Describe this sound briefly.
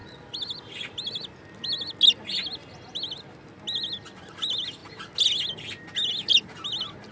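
Budgerigar chicks giving short, high, repeated begging chirps while an adult budgie feeds them in the nest box.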